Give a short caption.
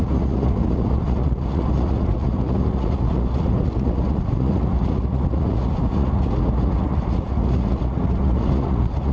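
Steady low wind rumble and road noise from a car driving at speed, picked up by a GoPro Hero 3+ mounted on the car's hood with its microphone out in the airflow.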